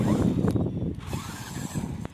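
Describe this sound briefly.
A toy RC rock crawler's small electric motor and gearbox whirring as it drives across concrete, with tyre noise.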